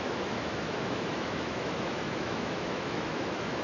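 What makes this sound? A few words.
stream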